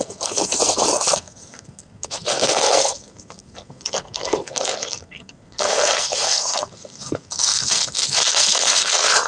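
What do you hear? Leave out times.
Paper wrapping rustling and crinkling in short, irregular bursts as a small package is untied and unwrapped by hand.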